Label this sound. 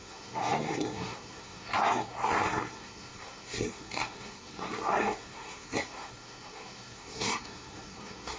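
dog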